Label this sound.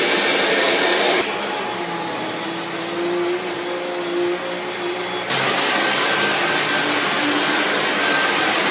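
vacuum cleaner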